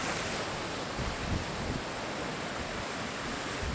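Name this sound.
surf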